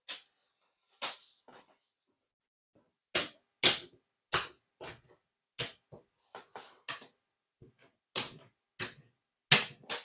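Casino chips clicking as they are picked up, stacked and set down on a felt craps layout: a string of sharp, irregular clicks, some coming in quick pairs.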